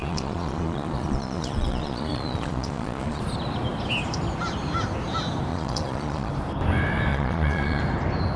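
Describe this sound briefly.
Outdoor ambience by an urban river at dawn: birds calling, crows cawing among them, over a steady low rumble. The background changes abruptly a few times where shots are cut together.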